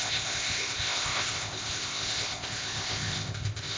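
Manual chain-block hoists clicking and their chains rattling as a ship main-engine crankshaft is lifted, over a steady machinery drone with a low hum.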